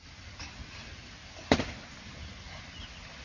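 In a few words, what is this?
outdoor ambience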